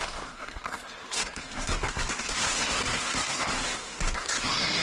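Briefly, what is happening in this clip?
Footsteps pushing through dense forest undergrowth, with dry twigs and branches snapping and crackling underfoot and against the body.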